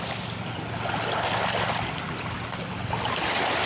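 Small sea waves washing over a pebble and rock shore, one wash swelling up near the end.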